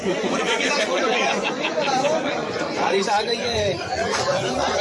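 Several people talking over one another: a man's voice amid overlapping chatter from others nearby.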